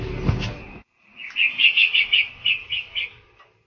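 A rapid series of about eight short, high chirps from a small animal, after a second of faint background noise with a few clicks that cuts off abruptly.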